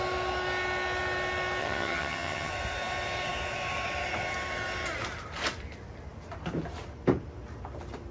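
Small handheld craft heat gun running with a steady whine and blowing air, switched off about four and a half seconds in and winding down. A few light knocks follow, the loudest about six and a half seconds in.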